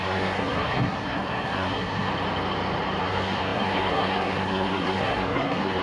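Heavy truck's diesel engine idling steadily, a low even hum, with one brief blip about a second in.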